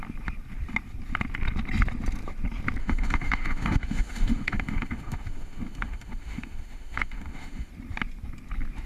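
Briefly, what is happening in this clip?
Mountain bike ridden fast down a dirt singletrack: a steady rumble of tyres and wind noise, broken by frequent sharp clicks and rattles from the bike over bumps.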